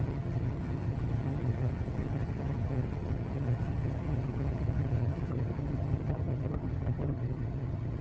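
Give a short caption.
Harbour tug's diesel engines running steadily under way: a loud, unbroken low drone with a steady hum, mixed with the churn of its wake.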